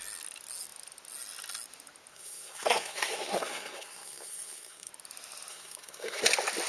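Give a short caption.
Water splashing and sloshing at a bass boat's bow.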